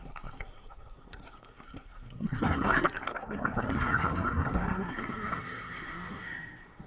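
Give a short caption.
Scuba diver breathing through a regulator, heard underwater through a GoPro's waterproof housing: a steady hiss of inhaled air, broken several times by a loud rush of exhaled bubbles.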